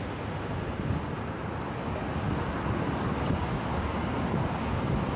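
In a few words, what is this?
traffic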